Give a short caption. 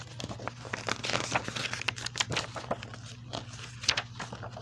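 Paper advertising inserts from a DVD case rustling and crinkling as they are handled and flipped through, with many small irregular clicks and taps.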